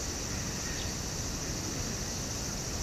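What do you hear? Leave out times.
Steady high-pitched insect chorus, an unbroken drone from the trees, over a low hum of outdoor background noise.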